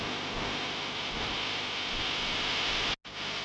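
Steady hiss of background noise with no distinct events. It grows a little brighter toward the end and cuts out briefly just over two and a half seconds in.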